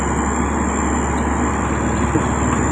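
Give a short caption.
Heavy road-construction machinery, a motor grader and a road roller, running steadily on diesel engines with a constant hum and no breaks.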